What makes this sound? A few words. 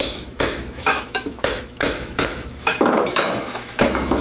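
awl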